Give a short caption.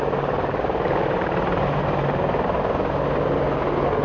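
AH-64 Apache attack helicopter flying a display, its rotor and engines making a continuous pitched drone.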